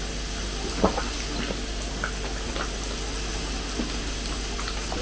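Soft sips and swallows of tea from a mug over a steady low hum, with a sharp click about a second in and a few faint ticks after it.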